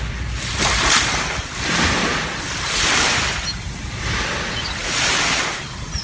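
Small waves lapping and washing up on a sandy beach, a soft wash swelling and fading every second or so. Under it is a low rumble of wind on the microphone.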